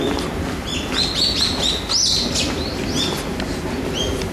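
Small birds chirping in the trees, a run of short, quick calls that bunch together in the middle, the loudest about two seconds in, over a faint low background rumble.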